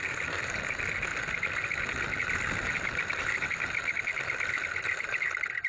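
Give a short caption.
Electric motor and propeller of a small RC plane running while it taxis on dirt.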